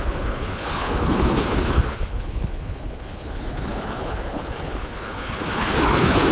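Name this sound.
ocean waves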